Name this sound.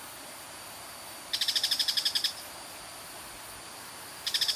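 animal calls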